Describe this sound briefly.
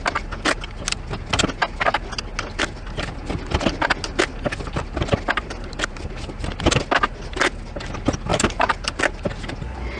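Irregular metallic clicks and clinks of brass .308 Winchester cartridges being handled in a plastic loading block and cycled through an RCBS Rock Chucker single-stage reloading press, with a few heavier knocks from the press as bullets are seated.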